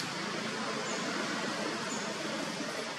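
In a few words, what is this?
ambience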